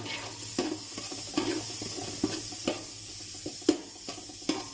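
Minced garlic and ginger sizzling in hot oil in a large aluminium pot, with a spatula scraping the pot's bottom in repeated stirring strokes, about two a second.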